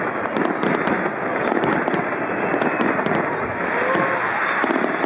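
Aerial firework shells bursting in a continuous display, with many sharp crackles and pops over a steady rumble.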